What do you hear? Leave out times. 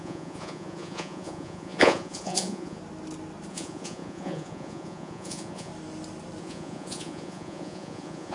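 Wooden spoon knocking and scraping against aluminium frying pans as browned roe deer meat is tipped from one pan into the other.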